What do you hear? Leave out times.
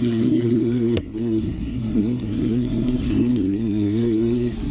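KTM motocross bike engine, heard on board at race pace, revving hard and rising and falling in pitch as the rider works the throttle and gears. The sound dips briefly a couple of times where the throttle is shut off.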